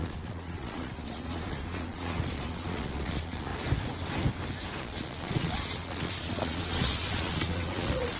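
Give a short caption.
Wind buffeting the microphone with a steady low rumble, over footsteps shuffling through dry fallen leaves. Faint voices come and go in the background.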